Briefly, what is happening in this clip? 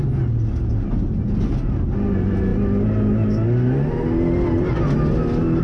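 Renault Clio Rally5's turbocharged 1.3-litre four-cylinder engine heard from inside the cabin at full rally pace. The revs climb again and again, with sharp drops at the gear changes and when easing off for corners.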